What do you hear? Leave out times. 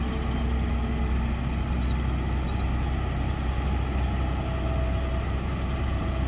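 Heavy diesel engine of road-construction machinery running steadily with a deep low drone.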